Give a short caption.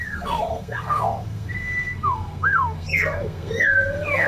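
Common hill myna giving a rapid string of loud, clear whistles that sweep up and down in pitch.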